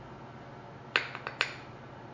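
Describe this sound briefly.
A metal measuring teaspoon and a small jar clinking while a teaspoon of baking powder is scooped and tipped over a glass mixing bowl.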